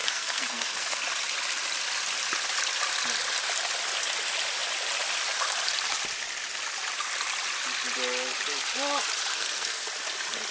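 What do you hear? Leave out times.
Footsteps on a rocky trail.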